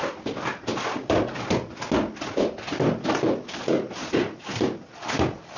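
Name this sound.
squeegee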